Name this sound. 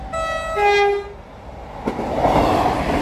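train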